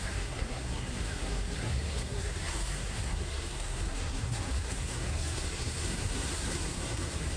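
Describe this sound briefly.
Norfolk Southern double-stack intermodal train's loaded container well cars rolling past: a steady, loud rumble of steel wheels on rail with a clickety-clack over the joints. Faint thin wheel squeals come and go now and then.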